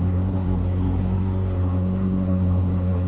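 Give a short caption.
Caterpillar 385C excavator's diesel engine running steadily under load while the machine digs.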